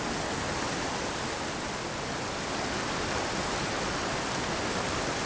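Small mountain creek pouring over rocks into a pool close by: a steady, even rush of water.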